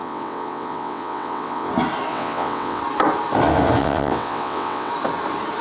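Steady hiss of a hot-air rework pen blowing, preheating to 150 °C. Over it come handling sounds: a knock about one and a half seconds in, a sharp click a second later, and a short rustle just after.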